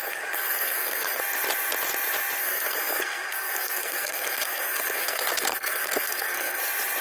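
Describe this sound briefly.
Ultrasonic dental scaler running while scaling a dog's teeth: a steady whine and the hiss of its water spray, with a few sharp clicks of the metal tip against the teeth.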